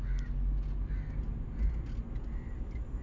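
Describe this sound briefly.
Steady low rumble of a car driving, heard from inside the cabin.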